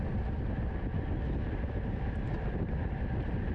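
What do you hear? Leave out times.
Steady rush of wind on an action camera's microphone while riding a road bike at race speed.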